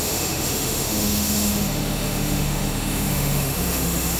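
An engine running steadily with a low hum. Its note shifts about two seconds in and again near the end.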